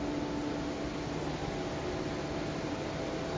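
Steady hum of ventilation machinery: a few constant tones over an even hiss, unchanging throughout.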